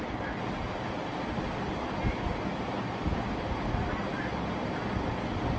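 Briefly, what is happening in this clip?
Steady background noise, an even hum and hiss, with faint voices in the distance now and then.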